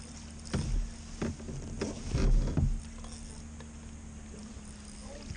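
Knocks and thumps on a fishing boat, the loudest a low cluster about two and a half seconds in, over a steady low hum.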